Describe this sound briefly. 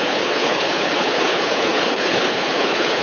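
Steady rushing of the American Falls at Niagara, a large volume of water plunging over the brink onto the rocks below.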